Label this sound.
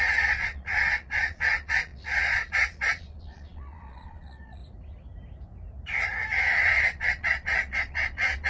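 chicken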